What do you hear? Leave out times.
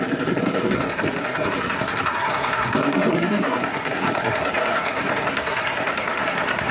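Single-cylinder diesel engine of a two-wheel walking tractor running steadily under load as it pulls a plow through a flooded rice paddy.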